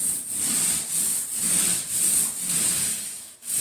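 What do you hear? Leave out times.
Paint roller on an extension pole rolling wet paint onto a wall.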